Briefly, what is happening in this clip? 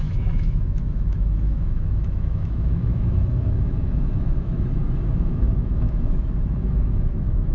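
Inside the cabin of a 2010 Kia Soul driving slowly: steady low engine and road rumble.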